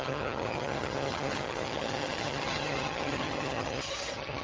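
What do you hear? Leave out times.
Double-stack intermodal well cars rolling past, steel wheels clicking over the rails with a steady squeal from the wheels.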